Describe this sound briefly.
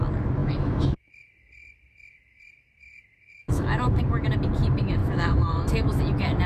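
Steady road rumble inside a moving car's cabin.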